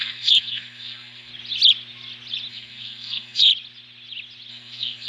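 Ospreys calling at the nest: a continuous series of high, sharp chirps, with three louder whistled calls spaced about one and a half seconds apart. A faint steady low hum lies underneath.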